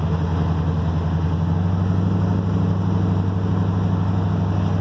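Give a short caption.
Chevy/GMC dually pickup's engine and new exhaust heard from inside the cab while driving, running steadily with a few small changes in pitch.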